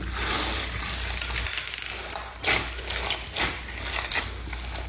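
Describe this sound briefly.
Hands squishing, stretching and folding slime mixed with foam beads and sequins in a glass dish: a continuous run of crackles, sticky pops and clicks.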